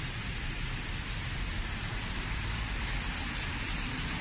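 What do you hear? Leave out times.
Traffic on a rain-soaked city street: car tyres hissing on the wet tarmac as cars pass, over a steady low rumble of engines.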